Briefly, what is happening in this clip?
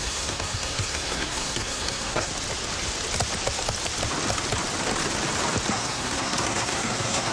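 Heavy rain pouring steadily: a dense, even hiss of rain.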